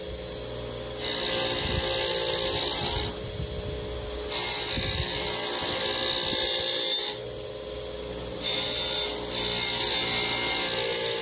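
Bench grinder with a wire wheel running steadily. A cast aluminium coaster is pressed against the wheel in four bouts of loud, hissing scrubbing, each a few seconds long, to clean the casting up. The sound cuts off suddenly near the end.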